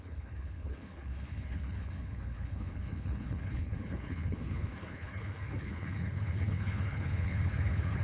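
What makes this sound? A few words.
passenger train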